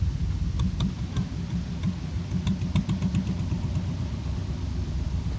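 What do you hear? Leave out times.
Diesel engine on a wooden fishing boat running steadily with a low hum.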